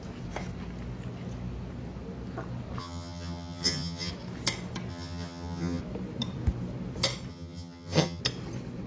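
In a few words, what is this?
chopsticks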